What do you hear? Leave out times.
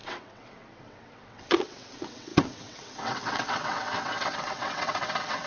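Gym background noise: a few separate knocks and clanks.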